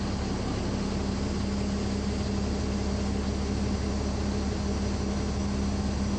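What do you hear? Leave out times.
A bus's Caterpillar C13 ACERT diesel engine and ZF Ecomat transmission, heard from on board. It runs steadily.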